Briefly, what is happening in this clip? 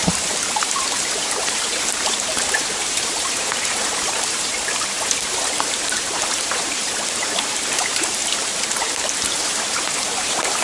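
Sleet, ice and snow mixed, falling on leaves and the ground as many small ticks over a creek flowing steadily.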